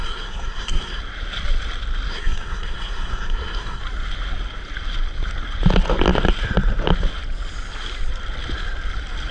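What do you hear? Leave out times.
Wind buffeting the microphone while someone wades through shallow sea water.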